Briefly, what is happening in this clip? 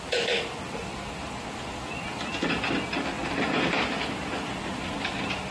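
Light, irregular clicks and clacks of an HO scale model locomotive and freight cars rolling slowly on the track during switching.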